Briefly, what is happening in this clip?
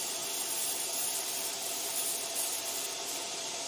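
A 30W fiber laser marking machine running as it marks a silver plate.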